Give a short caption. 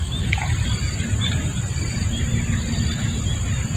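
Insects droning steadily at a high pitch.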